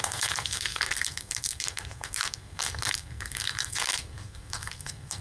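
Foil Pokémon booster-pack wrapper crinkling and crackling in the hands as fingers work at its sealed top, struggling to tear it open. Irregular sharp crinkles, thinning out about four seconds in.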